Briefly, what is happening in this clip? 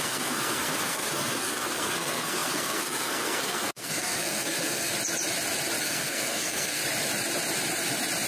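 Waterfall water rushing, a steady even roar of falling water.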